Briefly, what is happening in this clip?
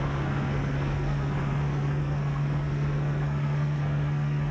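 Honda CB300F's single-cylinder engine running at a steady cruise, a constant drone, with wind rushing over the microphone.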